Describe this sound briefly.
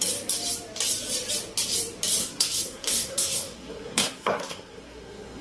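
Butcher's knife being honed on a sharpening steel.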